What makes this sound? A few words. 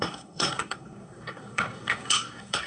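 stirring utensil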